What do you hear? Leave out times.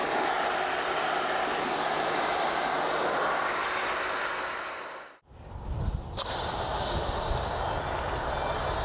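Pressure washer jet hissing against the side of a pickup truck and its running board, swelling and fading as the wand sweeps.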